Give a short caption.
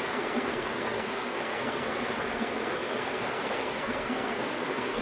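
Mountain stream rushing steadily, a continuous even wash of flowing water.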